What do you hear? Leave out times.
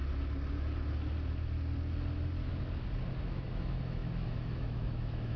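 Motorcycle engine running steadily while riding, its note rising and falling a little, over a dense low rumble of road and wind noise.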